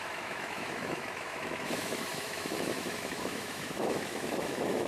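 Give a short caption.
Hudswell-Clarke 0-6-0 diesel-mechanical narrow-gauge locomotive running as it moves along the track, passing close and pulling away.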